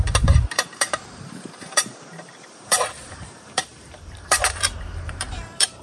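Cutlery clinking against dishes: more than a dozen sharp, irregular taps and clicks, a few with a short ring.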